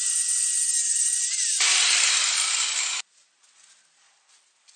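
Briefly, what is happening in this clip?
Angle grinder with an abrasive cut-off disc cutting through a steel flat bar, a loud steady high whine whose pitch wavers slightly as the disc bites.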